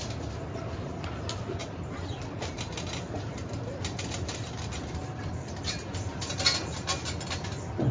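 Light metal clicks and scrapes of a hand screwdriver turning a screw that fixes a steel strip to a stainless steel rack frame, with the clicks thickest and loudest about six and a half seconds in.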